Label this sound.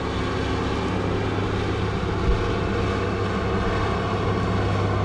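combine harvester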